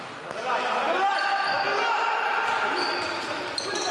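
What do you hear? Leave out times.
Futsal being played in an echoing sports hall: players' voices calling out over the ball being struck and bouncing on the wooden court, with short, high squeaks of shoes on the floor throughout.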